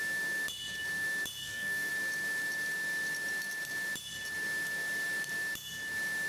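Hand hammer striking the top die of a guillotine tool on the anvil, about five sharp metallic blows at an uneven pace, each with a short ring, as a red-hot square bar is fullered in the tool. Under the blows runs a steady hiss with a thin high whine.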